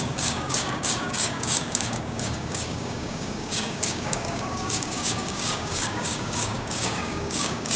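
Hands working electrical wire at a false-ceiling channel: faint scratchy rustling and rubbing of wire, about three strokes a second, thinning out briefly in the middle.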